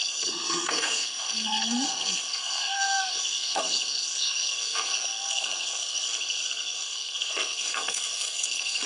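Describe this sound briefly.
Chorus of night insects such as crickets, a steady high trilling with a fast even pulse.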